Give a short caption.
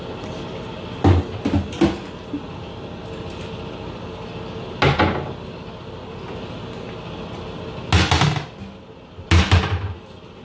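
Wooden under-sink vanity cabinet door opening and shutting while plastic cleaning and spray bottles knock and clatter as they are moved and taken out. There are several short knocks spread through.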